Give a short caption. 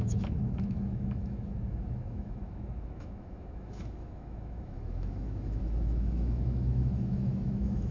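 Car engine and road noise heard from inside the cabin while driving slowly through residential streets.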